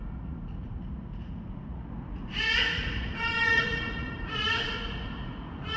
Na Košince, Liben, pedestrian passage
passage under the railroad
9 May, 14:11